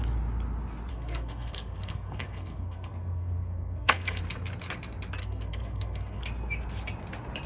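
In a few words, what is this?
clicks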